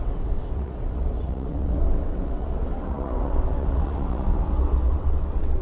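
Uneven low background rumble, with no speech.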